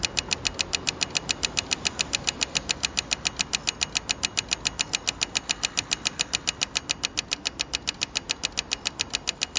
Nové sady, Brno-Brno-střed, Česko - Traffic lights
Recorded on Zoom H4n + Rode NTG, 26.10.2015.